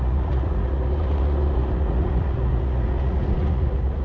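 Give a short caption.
Steady low rumble of a motorbike on the move, engine and road noise together, with the sound of surrounding traffic.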